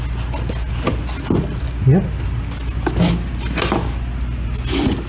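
Handling noise of PVC pipe against foam pool-noodle floats: a few sharp plastic clicks and knocks, the loudest a little over a second in, over a steady low hum.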